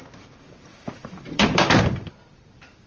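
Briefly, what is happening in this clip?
Footsteps on a wooden floor.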